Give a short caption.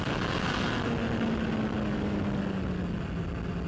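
Racing motorcycle engine heard onboard under hard braking into a slow corner: the engine note falls as the bike slows.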